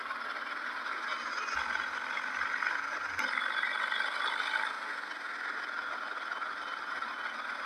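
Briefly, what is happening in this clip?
Steady rushing noise of a moving motorcycle on a paved road, mostly wind and tyre noise, with no distinct engine note.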